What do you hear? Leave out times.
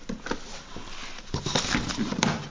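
Irregular rustling, tapping and knocking as paper pedigree sheets are handled and held up.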